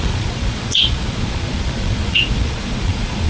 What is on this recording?
Sound effects > Objects / House appliances
Water Swishing & Drops
The drops and swishing of water in a bathroom
bath, bathroom, drip, drop, droplet, sink, swish, water